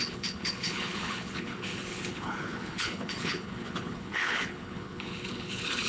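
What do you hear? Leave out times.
Vinyl upholstery being cut and worked onto a metal glovebox panel.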